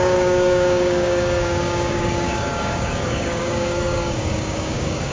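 Radio-controlled model flying boat's motor and propeller heard from below as a steady, faint hum-like whine that slowly fades as the plane flies off.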